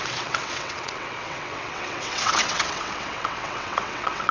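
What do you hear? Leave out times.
Screaming hairy armadillo rooting through dry wood-chip mulch with a rubber treat toy.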